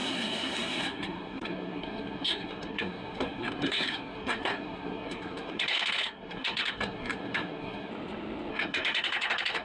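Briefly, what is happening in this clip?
Electric arc welding on a steel frame: the arc crackles and sizzles in several stretches.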